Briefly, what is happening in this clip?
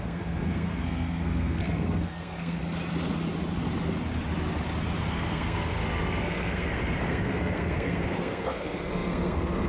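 Heavy diesel trucks labouring up a steep grade, engines running under load.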